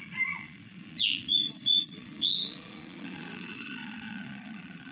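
The tail end of a red junglefowl rooster's crow in the first half-second, then a quick run of five or six sharp, high bird chirps about a second in. A steady low hum runs underneath.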